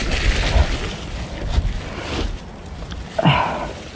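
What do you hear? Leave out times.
Mountain bike descending a wet, muddy trail: a continuous rush of wind on the camera and tyres rolling and sliding through mud.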